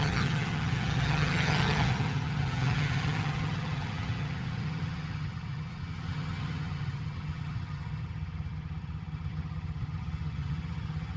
Sound effects > Vehicles
PORSCHE 912 engine sound after 9 years of restauration (imperfect)
A field-recording of a Porsche 912 after 9 years of restauration, recorded with an Audio-Technica AT2020 into Ableton, windy day (wind-pops @ 0:04 , 0:09-0:10)
912, Engine, oldtimer, Porsche, raw, restauration